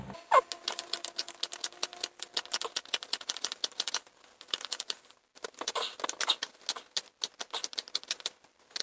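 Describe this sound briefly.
A knife whittling a wooden blank: a quick, irregular run of short scraping cuts as shavings come off the wood.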